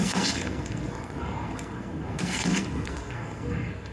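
A spoon clanking against the side of a metal cooking pot twice, about two and a half seconds apart, the first knock the louder, as meatballs sitting in water are scooped.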